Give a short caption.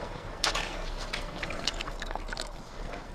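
Slotted metal skimmer ladling meat and vegetable stew out of a cauldron onto a ceramic platter: broth dribbling and splashing.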